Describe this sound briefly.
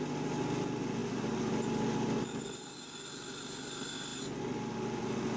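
Bench grinder running steadily while a steel Allen key is held against the corner of its wheel to grind a groove round it: a high grinding hiss in five passes.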